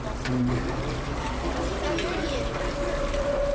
Venise, Italie - Vaporetto from Murano
On the Vaporetto between Murano and Venice, Zoom H6